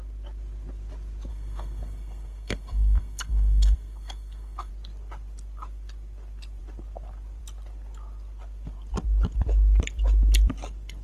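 A person chewing mouthfuls of food, with many small clicks throughout. Twice, about 2.5 seconds in and again around 9.5 seconds in, come clusters of dull, deep thuds that are the loudest sounds.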